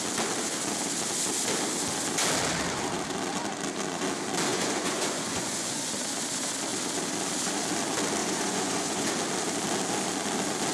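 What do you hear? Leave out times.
A dense, continuous barrage of aerial fireworks: a steady mass of crackling and hissing from many rockets going off at once.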